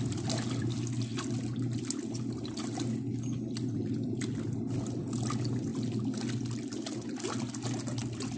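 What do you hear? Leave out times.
Dako 4 kg tanquinho (small top-loading washer) agitating soapy water and clothes with its fast-spinning pulsator: a steady motor hum under continuous sloshing and splashing.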